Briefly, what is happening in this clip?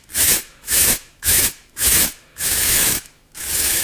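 Two plastic-bristled scrub brushes rubbed bristle against bristle close to a microphone, making scratchy brushing strokes.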